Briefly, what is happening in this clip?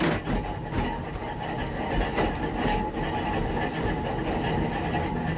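Old electric narrow-gauge tramcar running along its track, heard from inside the driver's cab: a steady rumble of wheels on rails with clicks over rail joints and a faint steady whine.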